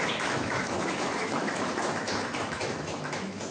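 Irregular sharp taps and scattered claps from a crowd over a general hubbub, growing quieter toward the end.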